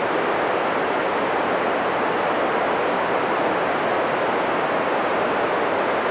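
Steady hiss of an FM receiver, squelch open, on the ISS 145.800 MHz downlink while no voice is being sent.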